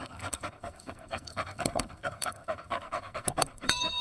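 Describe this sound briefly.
A dog panting rapidly and steadily.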